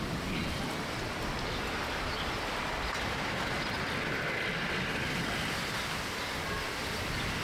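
Steady outdoor background noise with a low rumble, and a single faint click about three seconds in.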